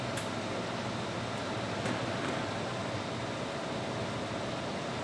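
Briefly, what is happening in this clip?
Fiber laser marking system homing its rotary indexer, Z axis and table axis.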